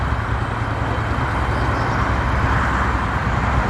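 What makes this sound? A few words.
motorcycle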